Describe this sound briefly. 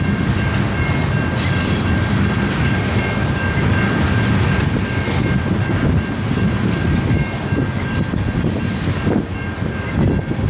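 Tank cars of a freight train rolling past: a steady rumble with wheel clacks and knocks on the rails, and intermittent high-pitched wheel squeals. A steady high tone sits underneath.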